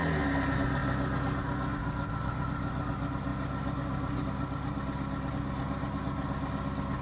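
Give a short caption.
The tuned twin-turbo 3.8-litre V8 of a McLaren 650S, running loud.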